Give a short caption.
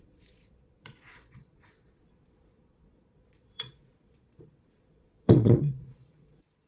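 Kitchenware handled while making pastry: soft rustling, a short scrape, a light click.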